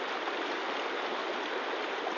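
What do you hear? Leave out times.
Shallow stream rushing steadily over rocks, a constant water noise.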